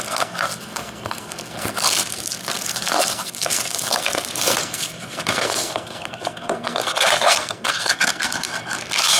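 Foil-wrapped trading-card packs crinkling and rustling as hands pull them from a cardboard box, in irregular crackly bursts.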